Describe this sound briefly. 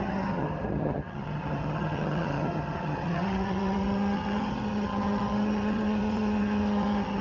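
Snowmobile engine running under way, its pitch stepping up and down a few times with the throttle.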